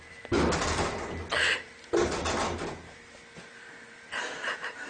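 A cat leaping at and striking wooden closet doors: three sudden bangs, each ringing on briefly, about half a second, a second and a half, and two seconds in.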